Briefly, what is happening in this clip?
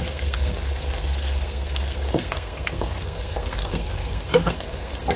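Pork belly cubes sizzling steadily as they render and fry in their own fat in a nonstick pan, stirred with a wooden spatula, with scattered sharp clicks and pops.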